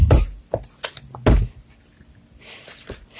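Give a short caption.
Paperback books being picked up and set down on a bedspread: several soft, short thuds spread out.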